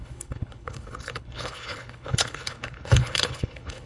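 Clear plastic binder pockets and vinyl pouches crinkling and rustling as they are handled and flipped, with scattered small clicks and a sharper knock about three seconds in.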